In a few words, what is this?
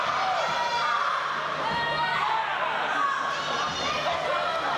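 wrestling ring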